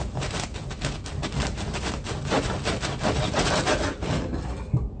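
Bread knife sawing back and forth through the hard, crisp crust of a freshly baked no-knead artisan loaf, a dense crunching crackle that stops about four seconds in.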